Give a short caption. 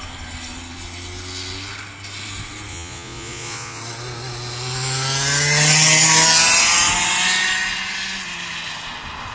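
Tony Kart's Vortex ROK 125cc two-stroke engine lapping the track, its pitch climbing and dropping again and again as the kart accelerates and lifts for corners.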